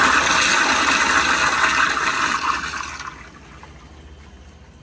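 A 2000 Crane Placidus toilet bowl flushing on a flushometer valve: water rushes through the bowl and drains, dying away about three seconds in to a faint trickle.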